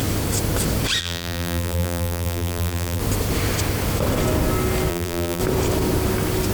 visitors, church bells
the city, the country & me: july 25, 2010